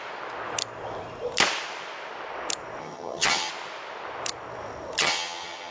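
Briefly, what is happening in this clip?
Rock Island Armory M200 .38 Special revolver firing 158-grain full-metal-jacket rounds.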